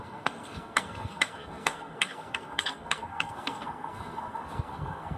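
Wire whisk mixing mashed mango into a dry flour batter mix in a glass bowl, its wires clinking against the glass in a regular beat of about two to three clicks a second.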